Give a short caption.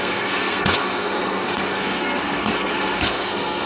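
Computer mouse clicks, about six short sharp single clicks spread irregularly, over a faint steady hum.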